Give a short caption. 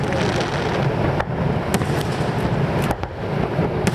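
Aerial fireworks shells bursting: a handful of sharp bangs at uneven intervals over a steady low rumble.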